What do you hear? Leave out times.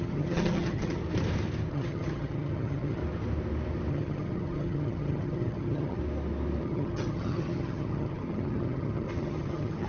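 Cabin sound of a London double-decker bus: the drivetrain hums and shifts in pitch while moving.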